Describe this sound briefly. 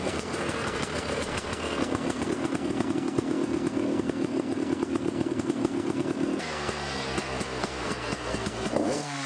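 KTM EXC two-stroke engine breathing through an FMF Powercore 2 silencer, idling steadily with a rapid crackle of firing pulses.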